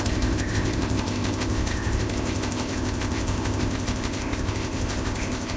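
Stationary engine, most likely a single-cylinder diesel driving a fodder chaff cutter, running steadily with a fast, even beat. It stops abruptly near the end.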